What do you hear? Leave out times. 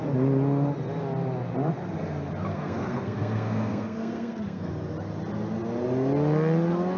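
Historic racing cars' engines at full throttle, pitch climbing as they accelerate and dropping briefly at gear changes.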